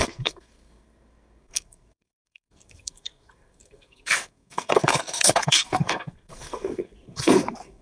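Knife crunching through the crisp crust of a baked potato pizza bread, then the bread pulled and torn apart by hand in a run of crackling, tearing sounds. Near the end, flour is poured into a glass bowl.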